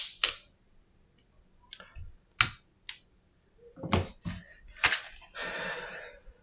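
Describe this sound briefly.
Hand-work noise: scattered small clicks and taps.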